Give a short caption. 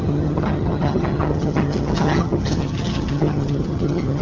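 Volvo excavator's diesel engine running steadily under working load, with irregular clatter and sharp knocks as it clears and rakes citrus trees.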